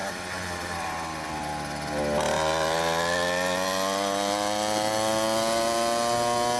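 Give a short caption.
Small two-stroke motorized-bicycle engine, running on aviation gasoline, under way.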